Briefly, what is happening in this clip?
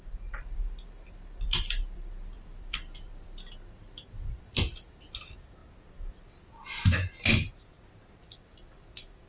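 Precision screwdriver, tweezers and small metal parts clicking and tapping on an opened iPhone 6s as its display connector shield is removed and the display is freed from the body. Scattered light clicks.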